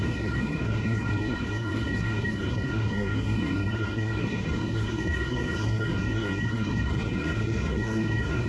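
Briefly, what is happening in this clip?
Freight train of tank cars rolling steadily past a grade crossing: a continuous rumble of wheels on rail, with steady high-pitched tones over it.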